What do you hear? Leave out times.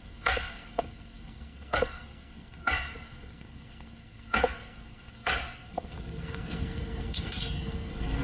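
A hand hammer striking hot steel rebar on a steel block set on an oak-stump anvil.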